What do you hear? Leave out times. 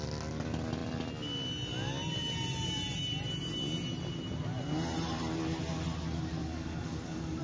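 Many scooter and small motorcycle engines running and revving as a convoy rides slowly past at close range, the engine notes rising and falling as each bike passes.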